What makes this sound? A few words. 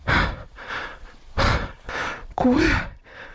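breathing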